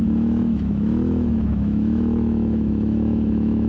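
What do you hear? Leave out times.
Can-Am ATV engine running steadily while riding at low, even speed, its drone holding a nearly constant pitch with small rises and dips.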